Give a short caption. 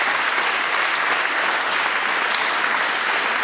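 Audience and performers applauding steadily, a dense clapping that holds at the same level.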